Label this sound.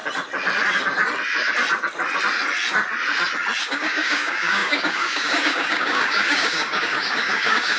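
duck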